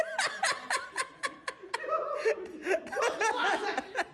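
Laughter: a quick run of short giggling bursts, about five a second, in the first two seconds, then looser chuckling.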